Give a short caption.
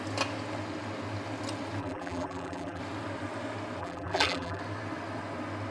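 Metal spatula scraping and clinking against a metal kadai, with scattered knocks of pots and lids being handled, over a steady low hum.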